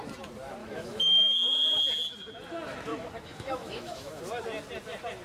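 A referee's whistle: one steady, shrill blast lasting about a second, starting a little over a second in, signalling the kick-off from the centre spot.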